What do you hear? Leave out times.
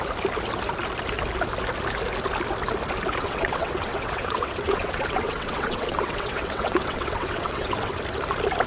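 A thin stream of water from a small pump's outlet tube pouring steadily into a shallow pool, with a continuous trickling splash.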